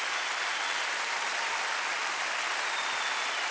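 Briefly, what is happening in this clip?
Large theatre audience applauding steadily.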